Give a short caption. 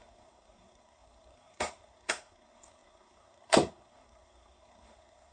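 Three sharp clicks.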